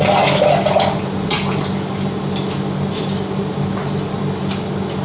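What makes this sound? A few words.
sink water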